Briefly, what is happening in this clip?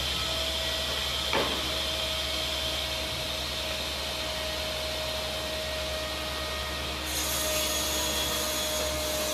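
Altendorf F45 ELMO sliding table saw running steadily, its blade cutting wood panels.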